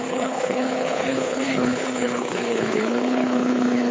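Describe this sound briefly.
Turbocharged diesel pickup truck engine at full throttle pulling a sled.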